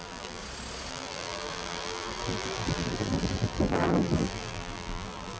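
City street traffic, with a vehicle passing close by that swells to a peak about four seconds in and then fades.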